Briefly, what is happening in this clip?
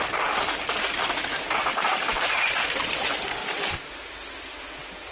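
Mountain bike passing close on a dirt trail.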